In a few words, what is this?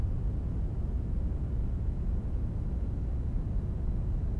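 background noise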